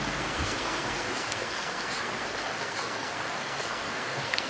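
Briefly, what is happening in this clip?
Steady rush of a flowing stream, with a few sharp clicks of eggshells being cracked by hand.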